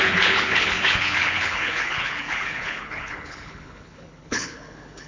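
Congregation's applause and clapping dying away over about four seconds, followed by a single short knock about four and a half seconds in.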